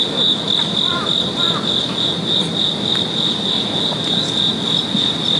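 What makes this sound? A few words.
cricket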